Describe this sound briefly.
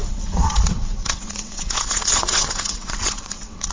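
Foil wrapper of a Panini Prizm Collegiate Draft Picks trading card pack being torn open and crinkled in the hands.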